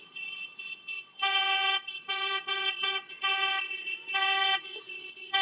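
Car horn honking in a run of blasts of uneven length, a few short toots and longer half-second honks, with a long blast near the end.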